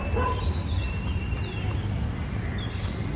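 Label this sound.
dog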